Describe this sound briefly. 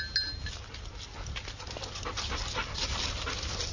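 Metal jingling from dogs' collars.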